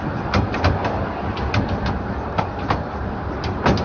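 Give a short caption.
Miniature railway carriage rolling along the track, with a steady low rumble and irregular sharp clicks and clacks of the wheels over rail joints.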